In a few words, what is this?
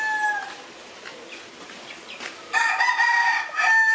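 rooster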